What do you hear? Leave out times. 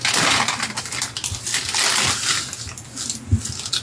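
Clear plastic bag crinkling in faint, irregular rustles as paper die-cut pieces are slid back into it.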